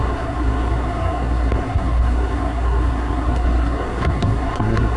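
Steady electrical hum with a few constant tones, with a handful of scattered computer keyboard clicks as a word is typed, a few about halfway and more near the end.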